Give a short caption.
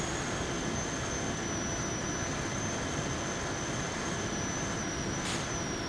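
Electric motor and propeller of an FPV Raptor model plane, heard from a camera on board, running steadily in flight with rushing air noise. Its high whine dips and rises a little in pitch as the throttle changes.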